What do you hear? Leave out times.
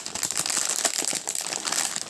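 Kurkure Masala Munch crisp packet crinkling as it is handled and torn open, in three long bouts of dense plastic crackling.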